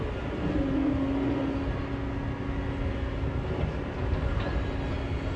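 Kobelco hydraulic excavator working as its bucket digs into the hillside soil: a steady engine drone with a held whine over it, and a couple of faint clicks.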